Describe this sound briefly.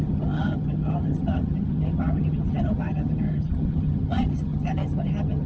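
Steady low rumble of road and engine noise inside a moving car's cabin, with a woman's voice talking over it throughout.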